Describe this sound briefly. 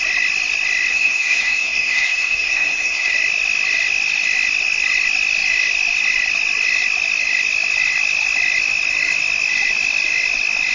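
Night chorus of calling insects: a steady high-pitched trill.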